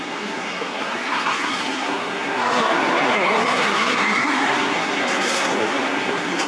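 A vehicle passing by: its noise builds slowly, is loudest from about two and a half seconds in, with a faint high whine, then eases off toward the end.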